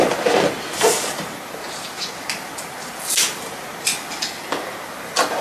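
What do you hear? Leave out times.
Hands handling white cardboard gift boxes, ribbon and a paper tag card: scattered rustles, taps and light knocks.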